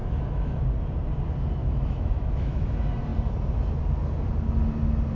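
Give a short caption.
Steady low rumble of outdoor city ambience.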